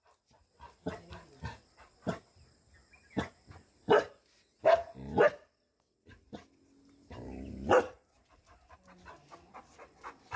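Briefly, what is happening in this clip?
Bhotia guard dogs (Himalayan sheepdogs) barking in loud, separate barks.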